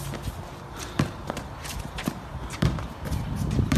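Basketball bouncing on a concrete driveway: a few sharp, scattered bounces, the loudest about three seconds in.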